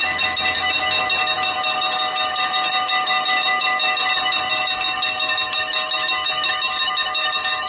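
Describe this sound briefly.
Railroad crossing warning bells ringing rapidly and steadily while the barriers lower.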